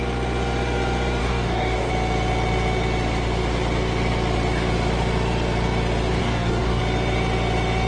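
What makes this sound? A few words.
tractor engine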